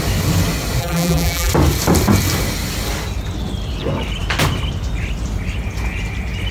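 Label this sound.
water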